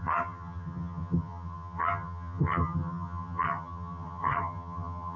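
A tiny toy dog yapping at a fox: six short, high-pitched barks, roughly one a second.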